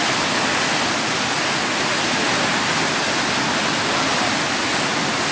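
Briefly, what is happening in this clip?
Whitewater of a standing river wave rushing and churning, a steady loud roar of fast-flowing water.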